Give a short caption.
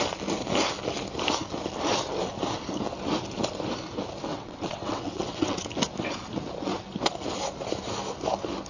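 Freezer frost being bitten and chewed close to the microphone: steady crisp crunching.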